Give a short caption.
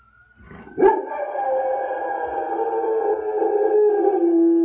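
Dog howling: a long held howl that slides down and fades out.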